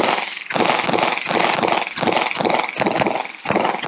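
Zev OZ9 9mm pistol fired in a rapid string of about ten shots, roughly two to three a second, each crack trailing off briefly.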